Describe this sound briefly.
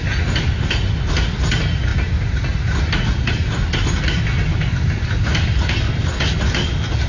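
Freight train of covered hopper cars rolling past close by: a steady heavy rumble with constant clicking and clanking of steel wheels over the rails.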